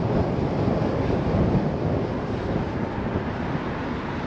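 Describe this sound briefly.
Car in motion: a steady rush of road and wind noise.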